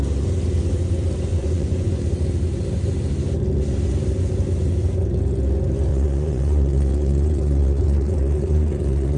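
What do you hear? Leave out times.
An engine running steadily at one unchanging speed, with a deep, even hum, and a few brief hissing noises over it.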